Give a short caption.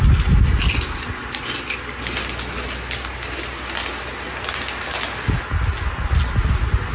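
Crinkling and rustling of a plastic snack bag handled close up, in irregular bursts with scattered sharp crackles, along with chewing of a gummy fruit jelly.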